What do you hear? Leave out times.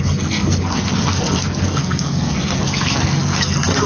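Shallow seawater lapping and trickling over stones and rock, a steady wash with small splashes, over a low steady hum.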